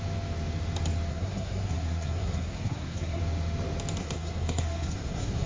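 A few soft clicks at a computer desk over a steady low hum: one click about half a second in, then a short run of clicks around three and a half to four and a half seconds in.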